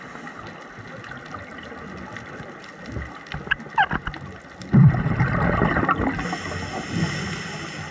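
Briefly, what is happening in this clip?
Underwater bubbling and gurgling in two long bursts, with shorter high hisses in between: the rhythm of a scuba diver breathing through a regulator, exhaled bubbles alternating with the hiss of each breath in.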